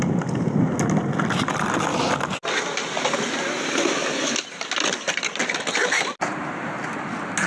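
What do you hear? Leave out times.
Skateboard wheels rolling on rough pavement, with several sharp clacks of the board popping and landing.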